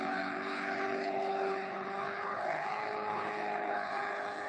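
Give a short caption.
Jet sprint boat's engine running loud and hard through a timed qualifying run, holding a steady high pitch that wavers only slightly.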